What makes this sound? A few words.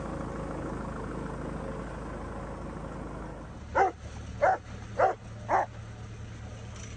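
dog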